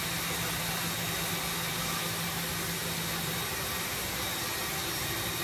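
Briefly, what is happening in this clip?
Doosan NHP 5000 horizontal machining center running, a steady machine hum with a low motor tone.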